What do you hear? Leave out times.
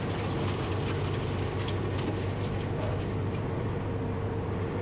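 John Deere 4066M compact tractor's diesel engine running at a steady pitch under load, driving a Fieldmaster PTO mulcher as it chews through thin gorse.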